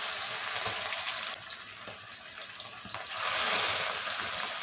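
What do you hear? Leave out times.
Spice-coated fish pieces sizzling as they fry in hot oil in a steel kadai.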